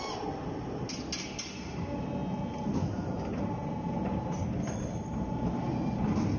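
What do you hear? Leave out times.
CNC tube bending machine working through a bending cycle: a steady mechanical hum with several sharp clicks and clunks, and a faint whine that comes and goes.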